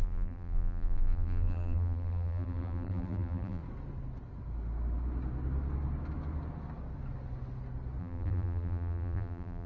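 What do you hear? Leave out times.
Diesel lorry engine running, heard from inside the cab, its pitch rising and falling several times as the lorry accelerates and slows.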